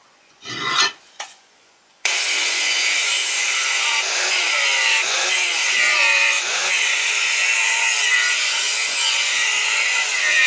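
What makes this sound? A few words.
angle grinder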